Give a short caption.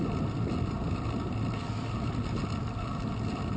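City street traffic heard from a moving bicycle.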